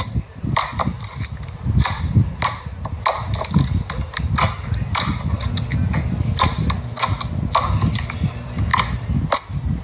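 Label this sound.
slime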